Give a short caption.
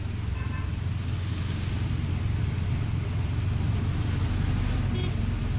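Auto rickshaw's engine running steadily under way, with wet tyres and rain hissing on the road.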